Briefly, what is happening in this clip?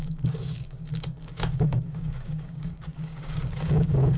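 Cardboard shipping box being opened and handled.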